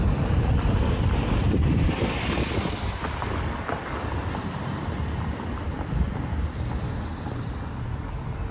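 A motor vehicle passing by, loudest about one and a half seconds in, then fading away.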